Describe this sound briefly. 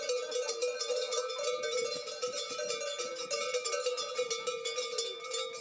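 A cowbell shaken rapidly and continuously.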